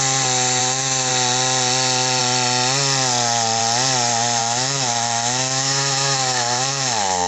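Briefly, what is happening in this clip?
Two-stroke petrol chainsaw cutting through hardwood.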